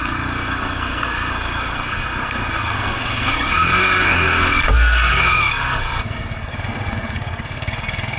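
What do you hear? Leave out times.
Dirt bike engine running, its pitch rising and falling with the throttle.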